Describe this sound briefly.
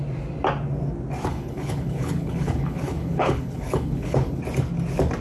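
Knife slicing a cucumber on a wooden cutting board.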